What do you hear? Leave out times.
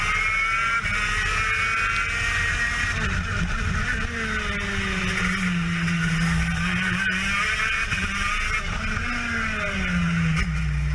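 TM KZ10B 125cc two-stroke kart engine running at race pace, its pitch dropping as the driver lifts and brakes into each corner and climbing again under acceleration on the exit, over and over.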